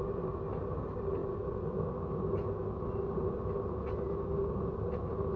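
Train on the Simpson Railroad running: a steady rumble under a steady hum, with a few light clicks now and then.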